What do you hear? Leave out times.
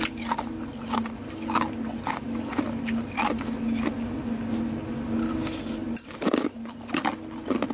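Ice cubes being crunched between the teeth close to the microphone: a long, irregular run of cracks and crackles, with a steady low hum underneath.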